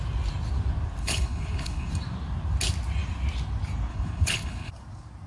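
Four sharp clicks, about a second and a half apart, over a low rumble like wind on the microphone.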